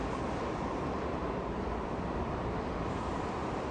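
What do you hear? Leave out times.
New York City subway train pulling into an underground station, its wheels and cars rumbling and rattling on the rails, with a faint high whine.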